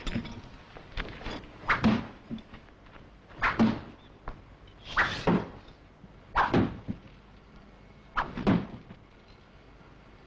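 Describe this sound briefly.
Karate strikes landing hard on pads or a body.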